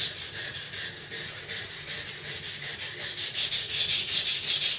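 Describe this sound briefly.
Buck knife blade stroked back and forth on a wet 220-grit green carbide waterstone.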